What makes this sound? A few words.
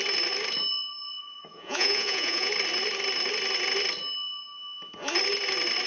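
telephone bell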